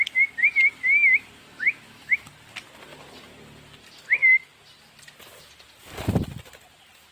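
A person whistling a series of short, wavy notes to call a caged starling to hand-feed, in two runs about two seconds apart. A loud low thump about two-thirds of the way through.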